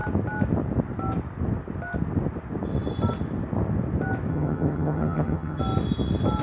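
A Spacetel ST-111 telephone's DTMF key tones as a phone number is dialled by hand: about nine short two-note beeps at an uneven pace, one per key press.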